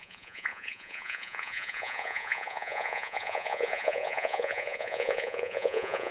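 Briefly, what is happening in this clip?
Milk pouring from a plastic bag into a terracotta clay pot.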